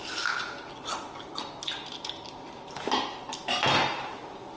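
Kitchen clatter: a knife, a cutting board and dishes knocking and clinking on the countertop, a string of separate short taps and clinks with a couple of louder knocks near the end.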